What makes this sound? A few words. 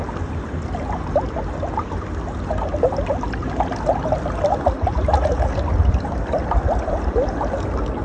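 river water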